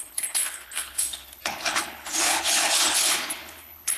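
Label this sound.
power wrench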